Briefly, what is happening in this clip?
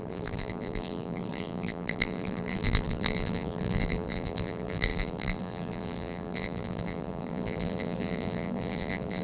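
Close-miked ASMR scratching and tapping.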